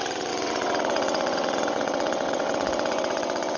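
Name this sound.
chainsaw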